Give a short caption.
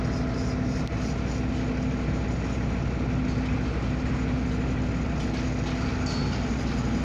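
Sennebogen 5500 crawler crane's diesel engine running at a steady pitch, a constant drone with a low hum, while the crane holds a heavy load on its hook.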